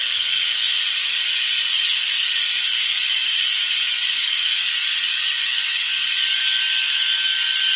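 Remington R4 rotary electric shaver running steadily with an even, high whine, its battery low.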